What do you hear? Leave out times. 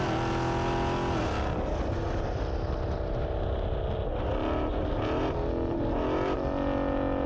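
Twin-turbocharged Coyote 5.0 V8 of a Mustang GT running through an aftermarket Corsa catback exhaust, heard close to the tailpipe.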